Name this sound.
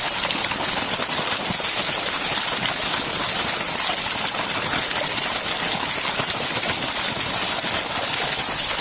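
gushing water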